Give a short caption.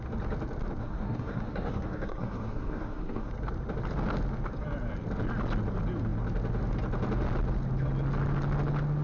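A vehicle driving down a gravel road in first gear.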